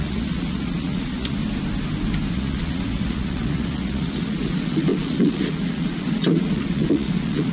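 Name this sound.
handling knocks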